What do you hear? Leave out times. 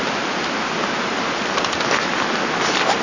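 Steady rushing of a mountain valley stream flowing over rocks, with scattered light clicks and clinks of tent poles and camping gear being handled.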